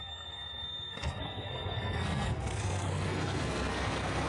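Mack dump truck's diesel engine idling, getting much louder about a second in. A steady high beep sounds over the first two seconds.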